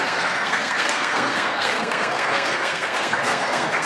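Spectators applauding, a steady patter of many hands clapping.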